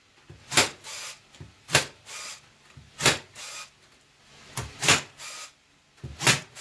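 Staple gun driving staples through wire mesh into a wooden frame: about six sharp snaps a second or so apart, each with a softer, shorter clack close beside it.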